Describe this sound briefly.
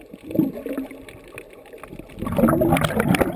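Scuba diver breathing through a regulator underwater.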